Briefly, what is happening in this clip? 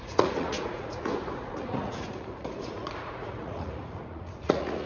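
Tennis balls struck by racquets.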